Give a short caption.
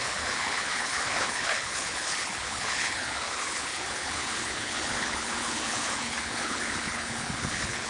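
Pressure washer spraying a high-pressure water jet onto a truck's tarpaulin cover: a steady hiss. Late on, a low steady hum joins it.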